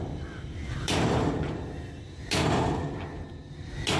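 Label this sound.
hammer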